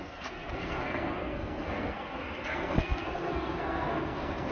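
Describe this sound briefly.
Wind buffeting the microphone and choppy sea washing and splashing against the hull of a Hobie Tandem Island sailing kayak under way.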